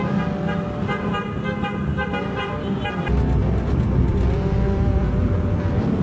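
Motor scooter horns honking in a string of short toots as a convoy of Honda PCX scooters sets off, giving way about three seconds in to a steady low rumble of engines and traffic heard from inside a following car.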